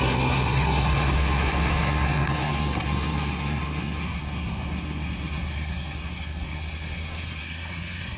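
Polaris RMK snowmobile engine running at steady revs as the sled drives away, fading steadily into the distance.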